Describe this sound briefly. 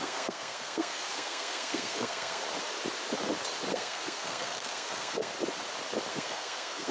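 Steady wind noise on the microphone, with a few brief faint sounds scattered through it.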